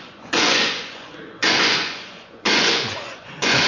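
Four harsh metallic bursts, about one a second, each starting suddenly and dying away, as a wrench is worked against rusted, seized bolts under the rear of a car.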